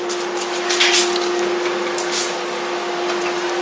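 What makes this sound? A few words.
machine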